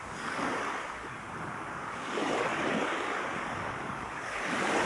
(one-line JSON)
{"title": "Play of the waves, White Sea, Russia - Play of the waves", "date": "2014-06-15 19:50:00", "description": "Play of the waves.\nПлеск волн.", "latitude": "65.83", "longitude": "40.52", "altitude": "9", "timezone": "Europe/Moscow"}